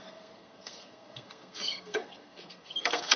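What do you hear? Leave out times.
Agate opal canary hen giving short, upward-sweeping chirp calls at irregular intervals, with bursts of rustling and wing flutter as she moves about the cage.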